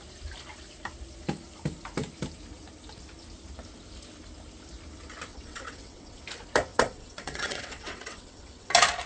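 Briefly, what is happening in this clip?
Kitchen clatter of pots and dishes.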